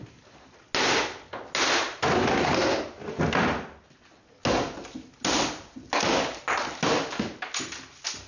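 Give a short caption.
Hammer blows and cracking wood as wooden upper kitchen cabinets are broken apart.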